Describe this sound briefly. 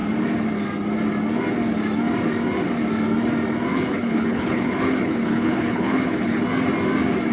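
Steady mechanical drone from a motor or blower.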